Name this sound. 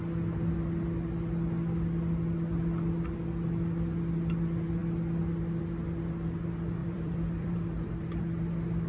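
machine hum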